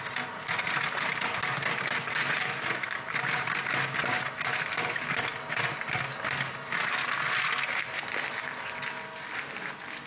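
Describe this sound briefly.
Electric paddle stirrer mixing a barrel of 2:1 sugar syrup, with a steady motor tone underneath.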